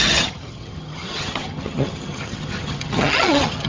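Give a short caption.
Zip and nylon fabric of an Osprey rucksack being opened and handled: several quick zip pulls and rustles.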